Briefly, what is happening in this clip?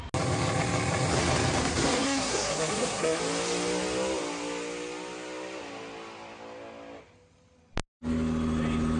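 Turbocharged 2JZ inline-six in a Camaro race car running steadily at low speed, heard from inside the cabin.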